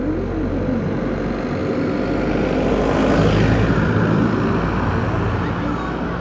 SBG, Plaça Dr. Griera - Viernes
Los viernes son el dia del mercado municipal en Sant Bartomeu. Aunque apenas son dos los puestos que se han instalado esta semana en la pequeña Plaça del Dr Griera, que hace también las veces de centro del pueblo y un habitual lugar de paso y encuentro para los vecinos.
12 August, 11:00